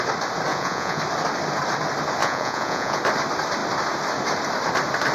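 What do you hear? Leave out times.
Hailstorm: hail and heavy rain pelting the ground in a dense, steady roar, peppered with sharp ticks of hailstones striking.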